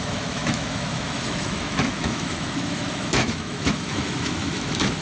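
PMI GR-35D shrink bundler with its integrated shrink tunnel running: a steady, loud machine noise with several sharp clacks, the loudest about three seconds in.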